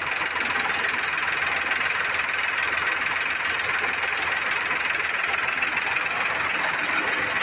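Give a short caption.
Tractor diesel engine running at steady speed, driving a poultry feed grinder and mixer through a belt and a large pulley: a constant mechanical drone of engine clatter and spinning machinery.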